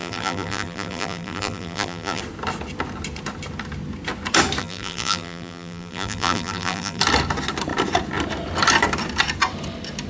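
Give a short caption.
Small plastic clicks and scrapes of fingers working a small wire plug loose from its socket on a circuit board.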